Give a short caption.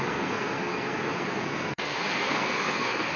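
Floodwater of the Clark Fork River in spring high water rushing past, a steady churning wash.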